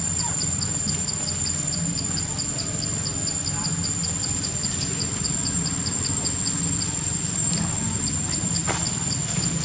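Insects chirping in the forest: a steady high-pitched drone with a rapid, regular chirp about four or five times a second, over a low rumble.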